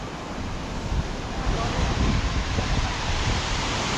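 Gusty storm wind buffeting the microphone over a steady rushing hiss, growing louder about one and a half seconds in.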